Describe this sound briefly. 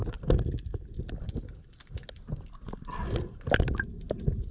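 Water gurgling and rushing around an underwater camera as a freediver dives, in irregular low surges with occasional knocks.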